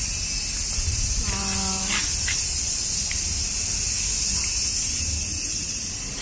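A chorus of cicadas buzzing in a steady, high-pitched drone. A person makes a short voiced sound about one and a half seconds in.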